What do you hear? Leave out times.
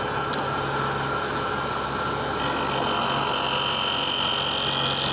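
Motor-driven grinding wheel of a tool-and-cutter grinder running with a steady hum while an end mill is sharpened against it in two passes.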